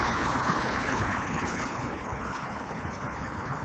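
Road traffic: a car passing close by, its tyre and road noise fading steadily as it moves away.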